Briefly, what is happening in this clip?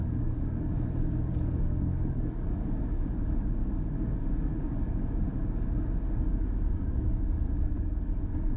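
Car driving, heard from inside the cabin: a steady low rumble of engine and tyres on the road.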